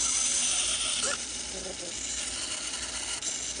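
Small servo motors of a desktop pen-plotter robot arm moving the pen: a click at the start, a hiss lasting just over a second that cuts off suddenly, then short whines as the arm begins drawing.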